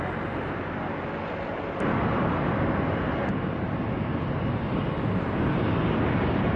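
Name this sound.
jet airliner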